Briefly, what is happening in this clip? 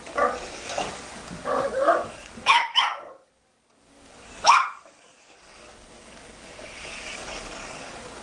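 Small cavapoo dog barking sharply in short bursts at a remote-control toy truck.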